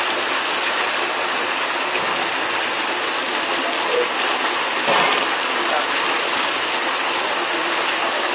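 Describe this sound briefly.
Steady hiss of water spraying from a hose over an African elephant's back and falling on the wet ground.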